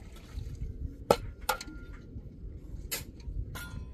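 About five sharp knocks and clinks at irregular intervals, the loudest a little over a second in, a couple of them leaving a short ringing tone, over a steady low rumble.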